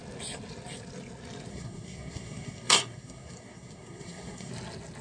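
Water running steadily, with one sharp clink about three seconds in.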